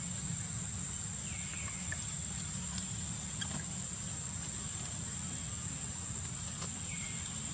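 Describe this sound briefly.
A steady high-pitched drone of insects.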